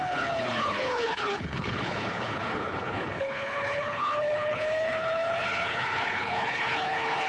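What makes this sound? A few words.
siren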